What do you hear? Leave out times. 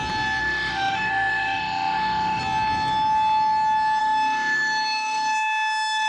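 Federal Signal 2001-SRNB electromechanical rotating warning siren sounding a steady, high-pitched alert tone for a tornado warning. The tone holds one pitch throughout and swells and fades in loudness as the horn turns.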